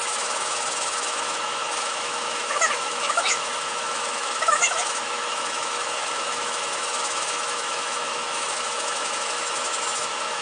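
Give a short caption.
Hand sanding of a car's painted body panel with a sanding pad, heard as a hiss in stretches, over a steady machine hum with a few constant tones. A few short squeaks break in now and then.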